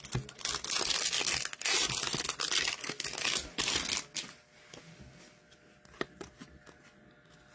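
Foil hockey-card pack wrappers being torn open and crinkled, a noisy ripping for about four and a half seconds that then stops, leaving a few faint clicks.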